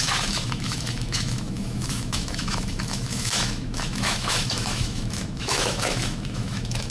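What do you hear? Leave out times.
Hand-opening a sealed box of hockey cards: the plastic wrapping and card packaging crinkle and tear in irregular crackling bursts, with a few louder rips among them.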